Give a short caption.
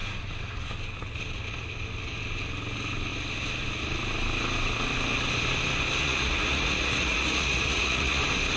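Motorcycle engine running at a steady cruise, heard through heavy wind rush on a helmet-mounted camera.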